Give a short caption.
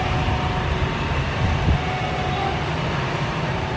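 Twin turbofan engines of a Boeing 737 jet at low taxi power as the aircraft rolls along the runway: a steady rumble with a faint whine that comes and goes.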